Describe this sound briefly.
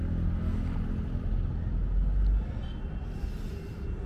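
Busy street traffic.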